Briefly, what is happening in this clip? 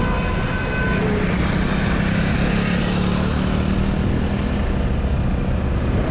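Steady road traffic noise heard from a moving car, with scooters and motorbikes running close alongside.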